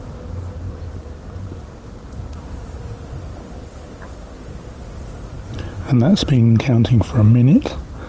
Nuclear power stories: Geiger counter bleeps, light at night, WXCF+WP Romney Marsh, UK - Nuclear power stories: Geiger counter bleeps, light at night
I was interested to measure the radioactivity in the vicinity of the nuclear power station. It turned out that the Geiger counter gave a lower reading (12 cnts/min) here than at home in London or Berlin (20cnts/min). At night the power station is lit like a huge illuminated ship in the darkness. This light has had impacts on the local wildlife.